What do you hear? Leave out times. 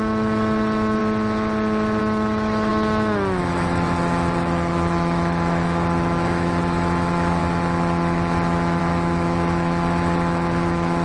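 An RC flying wing's motor and propeller running, heard from a camera mounted on the plane, with wind rushing past.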